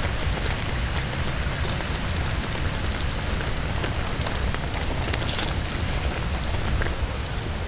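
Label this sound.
insects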